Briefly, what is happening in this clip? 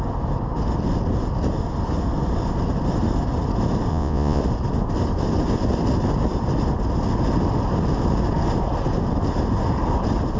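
Steady rumble of wind and road noise from a BMW 330i driving at highway speed, picked up by a camera mounted outside on the car's hood.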